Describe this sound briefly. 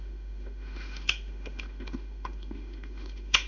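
Mouth sounds of someone slowly sucking and chewing a hard salty-liquorice candy ring.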